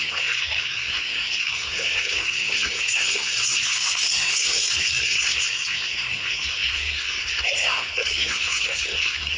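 Small, shallow stream trickling over stones: a steady hiss of running water, a little stronger for a second or two around the middle.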